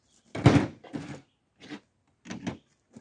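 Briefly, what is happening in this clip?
Pistol being handled.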